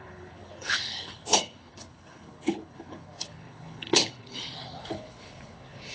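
Hydraulic quick-connect couplers being pushed onto a compact tractor's fittings: about five sharp metallic clicks and clacks, spread out, as the spring-loaded coupler sleeves are worked against their strong springs.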